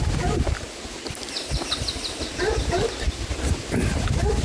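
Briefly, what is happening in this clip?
Footsteps and wind rumble on the microphone of someone walking along a paved road.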